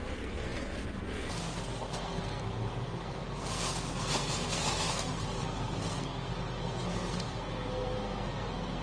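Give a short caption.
Car engine idling, heard from inside the cabin as a steady low hum.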